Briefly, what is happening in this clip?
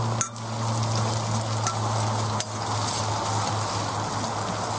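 Diced onions sizzling steadily as they fry in hot oil in a steel wok over a wood-burning stove, with the odd scrape of a stirring spoon.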